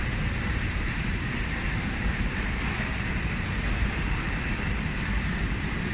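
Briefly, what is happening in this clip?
Steady mechanical din of a high-speed flow-wrap (pillow pack) packaging line running: conveyor belts and wrapping machines working continuously.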